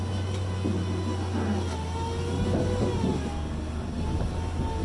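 Bobcat MT100 mini track loader's diesel engine running steadily under load, with whining tones that bend up and down as the bucket is driven into a pile of split firewood. A short clatter comes about halfway through.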